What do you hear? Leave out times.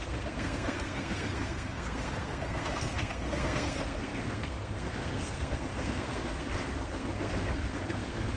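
Double-stack container freight train rolling past: a steady rumble of the cars with frequent irregular wheel clicks and clatter over the rail joints.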